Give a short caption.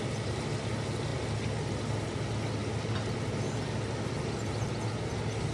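A few faint high chirps.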